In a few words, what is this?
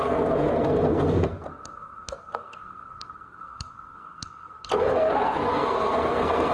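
generator engine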